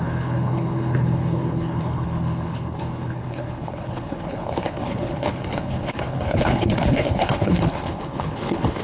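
White-tailed deer hooves striking frozen, snow-covered ground as the deer trot past: a quick run of sharp hoofbeats a little past the middle, then a few more. A low steady hum fades out in the first half.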